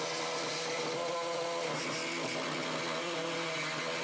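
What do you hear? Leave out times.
Pneumatic body saw running and cutting sheet steel, a steady hum with air hiss, in two runs.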